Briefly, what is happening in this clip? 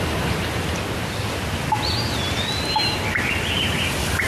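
Steady rain with a bird singing over it.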